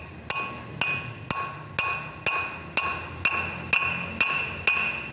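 Hammer blows driving a new wheel stud into a brake drum hub, about two strikes a second, a dozen or so in all, each strike ringing with a metallic tone.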